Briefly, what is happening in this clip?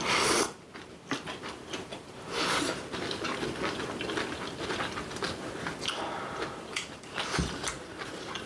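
Close-up eating sounds: wet chewing of braised kimchi and rice, with many small irregular clicks of chopsticks against ceramic bowls.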